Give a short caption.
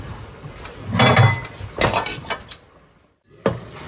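Cooking at a pot of simmering tomato sauce.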